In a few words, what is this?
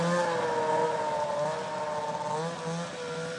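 snowmobile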